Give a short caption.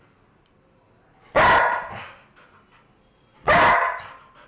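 Yellow Labrador retriever barking repeatedly. The loud, short barks come mostly in pairs or threes.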